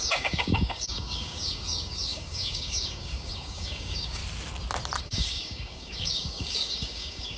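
Birds chirping in the background, a steady run of short, quick chirps, with a few brief scrapes and knocks of loose soil being pushed and patted by hand, about half a second in and again about five seconds in.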